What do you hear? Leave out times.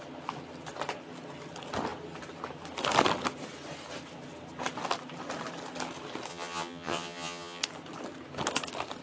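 Plastic snack packaging crinkling and rustling in irregular bursts as a clear plastic bag and foil snack packs are handled and torn open.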